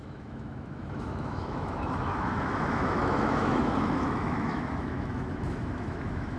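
A road vehicle passing by, its noise swelling to a peak about three and a half seconds in and then slowly fading.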